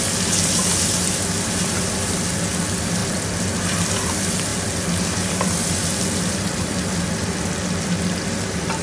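Tomato and green chilli masala sizzling in oil in a non-stick pot, stirred with a wooden spatula, over a steady low hum.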